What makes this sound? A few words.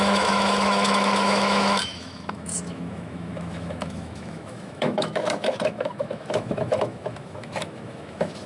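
water pump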